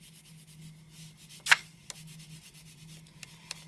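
Wax crayon rubbed back and forth on paper in quick repeated strokes, colouring in a background area. One sharp tap about one and a half seconds in.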